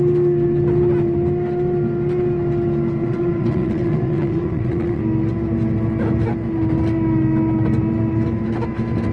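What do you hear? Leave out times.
Farm tractor's diesel engine running steadily under way.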